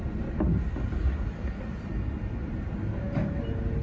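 Low, steady rumble inside the driving cab of a Sangi Railway 801-series (ex-Seibu 701) electric train as it pulls slowly forward. A sharp knock about half a second in, and a lighter clunk near three and a half seconds followed by a brief steady tone.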